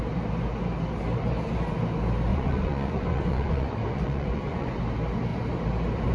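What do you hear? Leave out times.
Bombardier Movia C951 metro train running between stations, heard inside the passenger car: a steady rumble of wheels and running gear.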